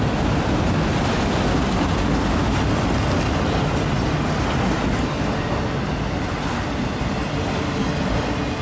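Long freight train of autorack cars rolling past, a steady rumble of steel wheels on rail that eases slightly toward the end. The train is descending a steep grade with its brake shoes applied hard enough to smell burning.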